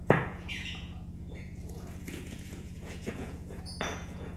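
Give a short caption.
Stone pestle knocking and grinding against a stone mortar (cobek and ulekan) as garlic cloves and shallots are crushed.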